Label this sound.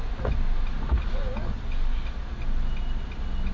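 turn signal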